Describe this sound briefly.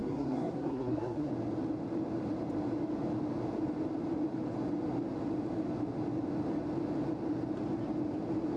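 Airliner cabin noise in flight: the steady rumble of the jet engines and airflow, with a strong low hum.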